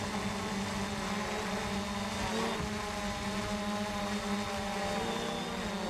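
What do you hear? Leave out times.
Multirotor drone's motors and propellers whining steadily, heard from the drone itself, the pitch wavering slightly as the throttle changes.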